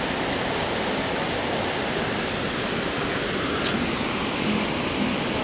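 Steady rush of a waterfall, an even noise of falling water without breaks.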